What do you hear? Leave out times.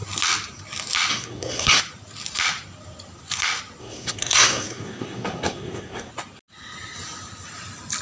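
Knife chopping banana stem on a plastic cutting board.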